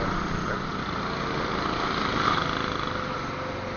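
Motorcycle engine running at a steady cruise while riding in street traffic, with road and wind noise, and other motorcycles in traffic around it.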